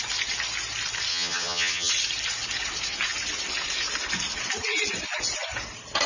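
Catfish fillets frying in butter in a pan: a steady sizzling hiss full of fine crackles.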